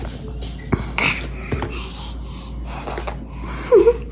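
Toddler's breathy gasps with one short falling vocal squeak near the end, between a few light knocks of a plastic suction bowl on a high-chair tray.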